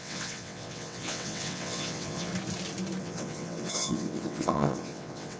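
Hot water poured from a stainless steel saucepan through a mesh strainer into a steel sink, draining boiled spinach. There is a single metallic clink of pan against strainer about four seconds in.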